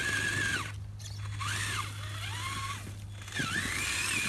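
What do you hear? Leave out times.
Traxxas Summit RC truck's electric motor and gears whining as it crawls, the pitch rising and falling with the throttle.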